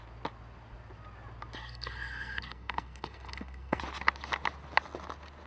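Kittens clambering in hanging wicker baskets: a run of light clicks and crackles, sharpest about four seconds in, with a brief call about one and a half seconds in.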